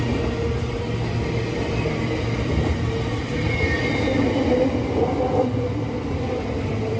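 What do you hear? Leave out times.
Freight train's loaded container wagons rolling past on the rails in a steady, continuous rumble of wheels, with high squealing tones coming and going.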